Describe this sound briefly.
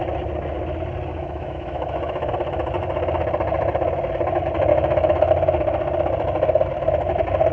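Porter Cable scroll saw running and cutting sheet wood: a steady motor hum with the blade's fast reciprocating chatter.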